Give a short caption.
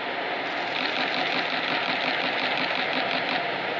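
Oil tank train hauled by two DD51 diesel-hydraulic locomotives rolling across a steel girder bridge.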